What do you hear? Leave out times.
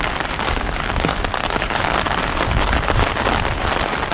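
Heavy rain falling steadily, a dense hiss.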